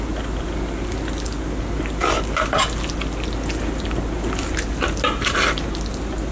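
A metal spoon scraping and tapping against a pan while lifting pieces of fried chicken in thick masala onto rice: two short clusters of clinks and scrapes, about two and five seconds in, over a faint steady hum.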